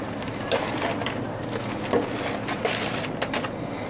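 A metal tray and foil-wrapped racks of ribs being handled at a pellet grill's grates: a scatter of light metal clinks and knocks with foil crinkling, the sharpest about two seconds in.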